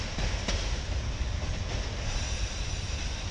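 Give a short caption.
Freight train of autorack cars rolling past, a steady rumble of steel wheels on rail with scattered rail-joint clicks.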